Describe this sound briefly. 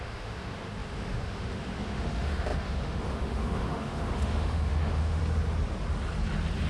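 Wind rumbling on an action camera's microphone on a moving bicycle.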